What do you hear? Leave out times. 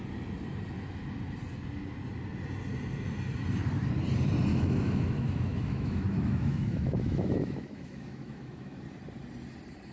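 CSX double-stack intermodal freight train rolling through a grade crossing: a steady rumble and rattle of the container cars on the rails, heard from inside a car.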